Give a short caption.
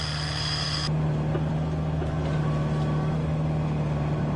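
Kubota mini excavator's diesel engine running steadily under working revs while the bucket digs out a beaver dam, with a faint hydraulic whine over the engine note.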